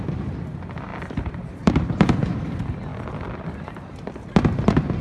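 Aerial firework shells bursting in sharp booms, one right at the start, two in quick succession about two seconds in and two more near the end, with smaller crackles and a low rumble between them.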